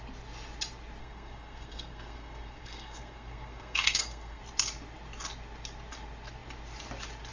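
A person eating close to the microphone: a crunchy bite about three and a half seconds in, followed by scattered crunching and chewing sounds, over a steady low hum.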